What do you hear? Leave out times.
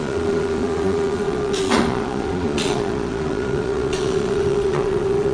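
CNC router with automatic loading and unloading running with a steady, single-pitched whine, with scattered clicks and knocks as a panel is slid onto its table.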